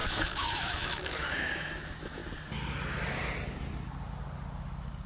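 Fishing reel being cranked against a heavy hooked black drum, its gears and handle clicking and creaking. A steady low rumble of road traffic comes in about halfway.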